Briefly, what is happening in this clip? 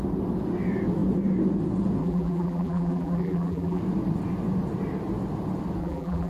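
Steady low mechanical rumble of engine noise.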